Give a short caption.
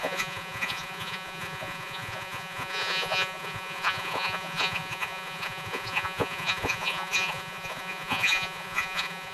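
Close-up eating sounds: a person chewing soft, creamy egg noodles, with wet mouth noises and scattered sharp clicks of a metal fork against the plate.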